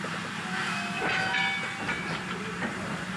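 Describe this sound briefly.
Steam-hauled goods train of wagons passing and drawing away, wheels clicking over rail joints and wagons clanking irregularly.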